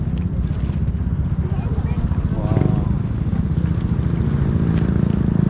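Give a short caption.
Steady low outdoor rumble at the seaside.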